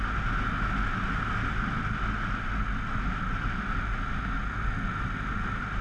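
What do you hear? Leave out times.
Honda Africa Twin XRV750's V-twin engine running steadily under load as the motorcycle climbs, mixed with wind rush over the bike-mounted camera.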